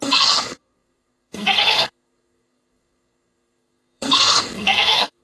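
Goats bleating: a string of short, quavering bleats with pauses between them, the last two coming back to back near the end.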